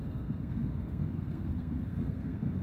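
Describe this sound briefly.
Decorated freight cars of the Canadian Pacific Holiday Train rolling past, a steady low rumble of wheels on rail.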